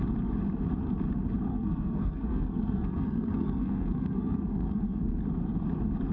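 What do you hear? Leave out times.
Steady loud wind rumble and road noise from a bicycle-mounted camera moving at racing speed, unbroken throughout.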